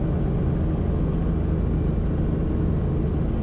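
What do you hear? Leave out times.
Helicopter in flight: a steady, loud drone of rotor and engine noise with a constant low hum, unchanging throughout.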